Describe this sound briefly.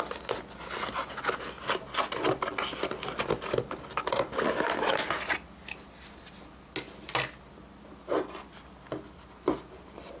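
Plastic packaging crinkling and rustling as wrapped packets and film are handled and pulled from a plastic lunch box, in several spells with quiet gaps.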